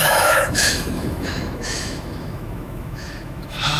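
A person gasping for breath: one strong, noisy breath at the start, then fainter breathing over a low, steady rumble.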